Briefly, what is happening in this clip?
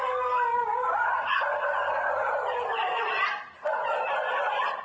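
A dog yelping and howling in pain, the distress cries of a dog being shot. The cries run on almost without pause, wavering up and down in pitch.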